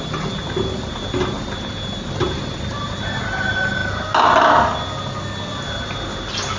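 White sauce simmering in a wok, with faint bubbling and small pops. About halfway through comes one brief, louder burst of noise.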